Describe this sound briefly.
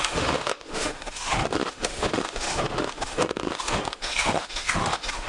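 Close-miked crunching of freezer frost being bitten and chewed: dense, irregular crackling crunches that go on without a break.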